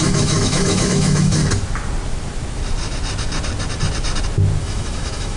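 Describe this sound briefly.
Charcoal scratching across medium-surface drawing paper in quick repeated strokes.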